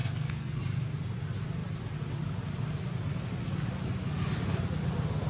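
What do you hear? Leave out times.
Steady low motor hum.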